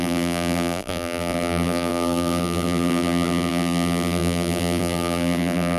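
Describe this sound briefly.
Speedboat outboard motor running at a steady speed, a continuous drone, over the rush of water and wind along the hull.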